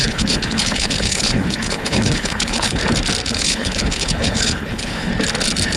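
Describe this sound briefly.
Wind buffeting the microphone while a bike rides along a dirt trail, its tyres rolling and crackling over the ground.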